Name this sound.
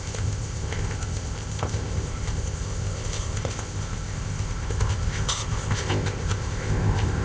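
griddle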